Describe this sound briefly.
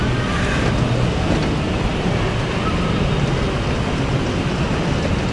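Steady, even rushing ambience of a large indoor hall, with faint distant voices now and then.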